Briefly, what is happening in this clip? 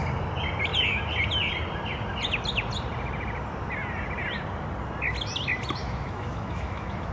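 Dawn chorus of several songbirds: short, sharp chirps and whistles from different birds, coming thick and overlapping throughout, over a steady low rumble of background noise.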